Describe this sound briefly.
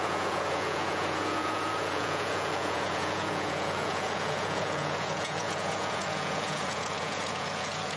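Scania V8 diesel in a converted Steiger Cougar tractor running steadily under load while pulling a cultivator. It grows louder as the tractor comes close, holds for a while.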